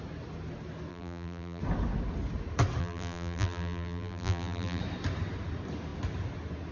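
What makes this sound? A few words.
basketball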